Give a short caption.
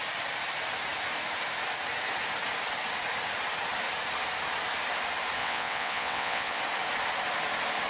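Leisuwash S90 touchless car wash machine spraying high-pressure water over a car: a steady, loud hiss of the jets.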